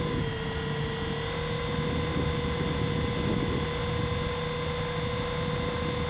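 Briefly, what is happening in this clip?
Syma S107C mini RC coaxial helicopter's electric motors and rotors, heard from its own onboard camera.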